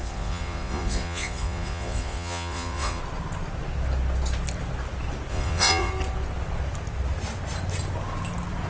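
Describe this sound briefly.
Close-up chewing of paratha and soybean-pumpkin-potato curry, eaten by hand, with many small wet mouth clicks.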